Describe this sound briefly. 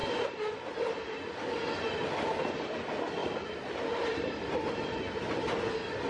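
Loaded coal hopper cars of a freight train rolling past close by at speed: a steady rumble and clatter of steel wheels on the rails, with a steady whine running under it.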